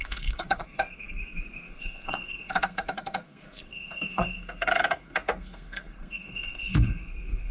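Spinning reel cranked in and a small bream landed and handled: scattered clicks and knocks, a quick run of even clicks just before three seconds in and a dense rattle about five seconds in, over a steady high-pitched trill that comes and goes.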